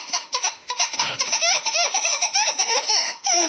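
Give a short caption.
Baby laughing hard.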